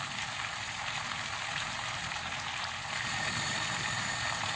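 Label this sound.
boiling water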